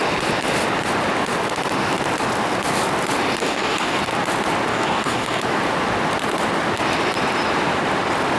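Wild boar rooting and feeding in grass: irregular sharp snaps and crunches, several a second, over a steady background hiss.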